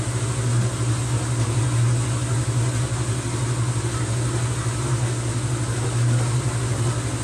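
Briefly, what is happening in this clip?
TCL TWF75-P60 front-load inverter washing machine running.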